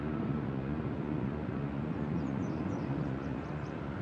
USACE EDP Romeoville, IL, USA - Asian Carp Electric Fence Dispersal Barrier
The last line of defense in an ecological nightmare scenario in the making. This site along the Illinois Canal, between an oil refinery and a coal pile, is the US Army Corps of Engineers latest, experimental attempt to keep the invasive Asian Carp from migrating past Chicago and into Lake Michigan. The water just north of this bridge is charged using sunken electrodes, thus discouraging the asian carp (and most other fish) from swimming further north, towards the city of Chicago and, eventually, invading the Great Lakes beyond. Natural echo enhanced by bridge acoustics.